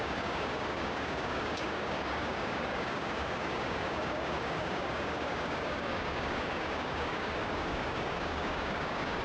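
Steady rushing outdoor noise with no speech, and one short, sharp tick about one and a half seconds in.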